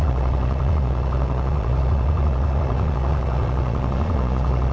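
Cessna 182's six-cylinder piston engine and propeller running steadily at low power, a constant drone heard from inside the cockpit.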